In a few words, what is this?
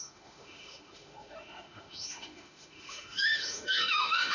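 dog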